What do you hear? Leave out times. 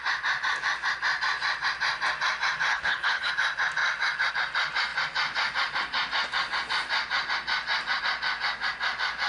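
Model steam locomotive, a 2-10-0, running with sound: a steady rhythmic chuffing exhaust beat as it pulls its train.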